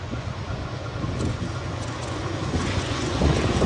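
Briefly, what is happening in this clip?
Approaching heritage train led by diesel locomotive 4501, with steam locomotive 3801 and diesel 4201 behind: a low engine rumble that grows steadily louder as the train nears.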